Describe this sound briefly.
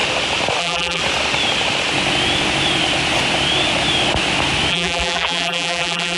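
Sounds of a burning house.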